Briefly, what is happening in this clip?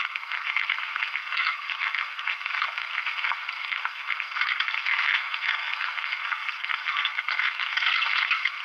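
Mountain bike rattling and clattering over a rough, rocky dirt trail at downhill speed: a dense, irregular stream of clicks and knocks with a few louder bangs.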